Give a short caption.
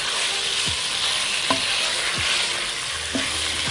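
Chicken strips sizzling in hot oil in a granite-coated pot, stirred with a silicone spatula: a steady hiss with a few short scrapes and taps of the spatula against the pot. The chicken is being sautéed until it turns white.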